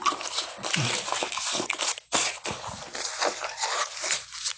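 Plastic wrapper of a Charms Blow Pop lollipop crinkling and tearing as it is pulled off by hand, in a run of short, crackly rustles.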